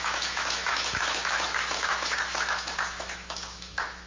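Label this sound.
applause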